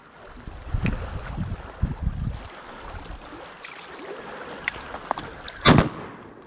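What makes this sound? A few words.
shotgun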